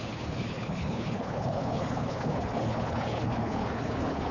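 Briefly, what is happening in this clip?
ČKD Tatra trams running on street track: steel wheels rolling and clicking over the rails under a low motor hum, with some road traffic in the mix.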